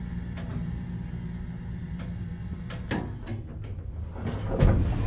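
Elevator car running with a steady low hum, then a series of clunks from about three seconds in and a louder sliding noise near the end as the car stops and the doors open.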